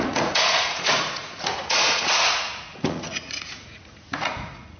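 Plastic side panel of a Canon inkjet printer being worked off its hooks by hand: scraping and rubbing of plastic on plastic, a sharp click about two and a half seconds in, then only faint handling.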